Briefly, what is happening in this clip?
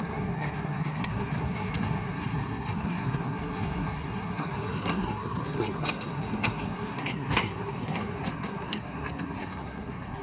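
John Deere 5050 tractor's diesel engine running steadily under load while it drives a rotavator through the soil, with many irregular sharp clicks and knocks from the working tiller. The sound grows gradually fainter as the tractor moves away.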